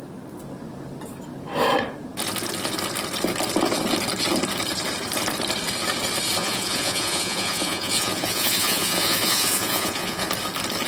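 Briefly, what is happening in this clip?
Spoon stirring a thick tomato-and-onion sauce in a stainless steel saucepan over a low simmering sizzle, with a few short scrapes and knocks against the pot.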